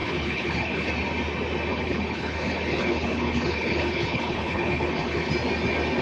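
LHB coaches of an express train rolling past close by: a steady rumble of wheels on rail, with a steady high whine over it.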